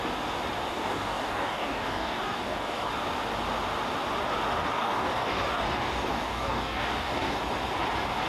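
Cross Country InterCity 125 high speed train, led by power car 43184, approaching slowly into the platform: a steady diesel rumble that grows a little louder about halfway through.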